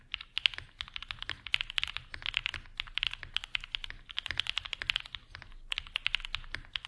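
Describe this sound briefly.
Fast typing on a TG67 V2 mechanical keyboard fitted with stock Gateron Summertime V2 linear switches, straight out of the box: a creamy clack with a deeper tone from the keyboard. The keystrokes run in a dense stream.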